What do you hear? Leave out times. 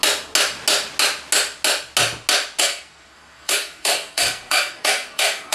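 Hammer blows on a steel punch driving a rust-seized drive pulley off a lawn tractor transaxle's input shaft.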